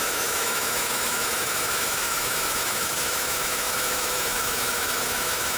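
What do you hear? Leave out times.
Large band sawmill running steadily, its blade and drive giving a high whine over a hiss.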